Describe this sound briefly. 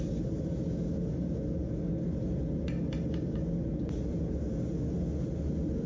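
Steady roar of a homemade propane forge's burner.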